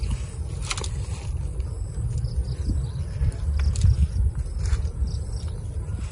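Outdoor ambience: a steady high insect drone over a low wind rumble on the microphone, with a few faint clicks.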